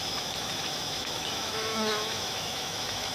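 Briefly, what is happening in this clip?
Steady high-pitched insect chorus, with a few short chirps and ticks now and then.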